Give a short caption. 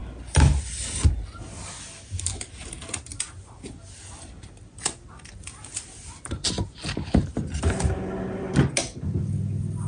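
Sheet of sublimation paper and heat transfer tape being handled by hand: scattered rustling, crinkling and clicking, with tape pulled and torn.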